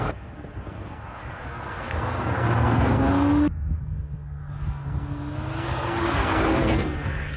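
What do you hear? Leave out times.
Car engines revving hard as cars are driven through deep snow.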